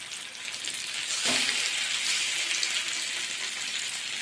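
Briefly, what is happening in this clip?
Egg-topped eggplant rings sizzling as they shallow-fry in mustard oil.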